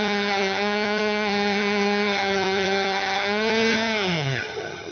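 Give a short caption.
Two-stroke chainsaw running at high revs while cutting tree wood. Its pitch dips sharply and recovers again and again.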